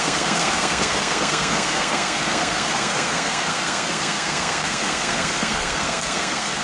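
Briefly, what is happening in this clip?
Steady rain falling: an even hiss of rainfall, with a few sharper drop ticks standing out now and then.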